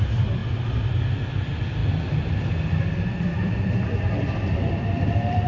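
Electric train pulling out of the station past the platform: a steady low rumble with a faint whine that rises in pitch as the train gathers speed.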